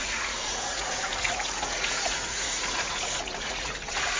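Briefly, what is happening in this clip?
Pistol-grip hose spray nozzle rinsing shampoo out of a dog's coat in a grooming tub: a steady hiss of spraying and splashing water.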